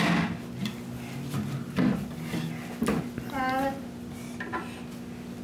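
A few sharp clacks and knocks from a wooden toy kitchen's doors and small metal toy cookware, the loudest about a third of half a second in. A brief child's vocal sound comes a little past halfway.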